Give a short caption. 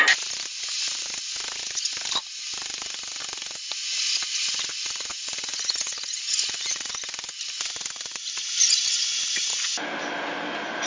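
Metal tool work at the camshaft bushing bore of a cast-iron D115 engine block: rapid, irregular metallic clicking and rasping over a steady high hiss.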